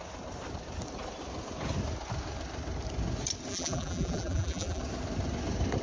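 Scrap metal being handled: a sharp metallic click a little under halfway through, a smaller click just after it, and a duller knock near the end, over a steady low rumble.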